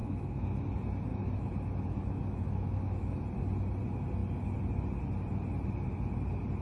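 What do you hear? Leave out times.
Steady rumble of a JR Yamanote Line commuter train running, heard from inside the passenger car, with a low hum and a faint high whine through most of it.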